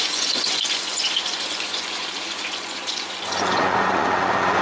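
Hot oil crackling and spitting in a frying pan of kababs, the pops thinning out and fading. About three and a half seconds in, a steady hiss with a low hum sets in.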